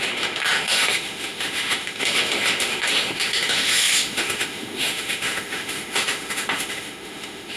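Paper strips rustling and crackling as they are threaded and pushed through each other to weave a paper heart, with a few sharper crackles, the loudest about a second in and again about four seconds in.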